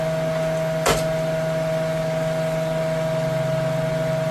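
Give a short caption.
Steady hum of a running Dell Dimension XPS T550 desktop computer, with a thin constant whine above it, while its Windows 98 recovery CD formats the hard drive.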